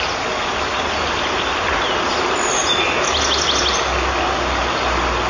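Steady outdoor background noise with a low rumble, and a few thin, high songbird chirps around the middle, including a quick run of about five notes.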